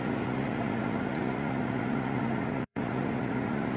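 Steady machine hum with a faint high whine, such as laser-cutter exhaust fans or pumps make, cutting out completely for an instant just before three seconds in.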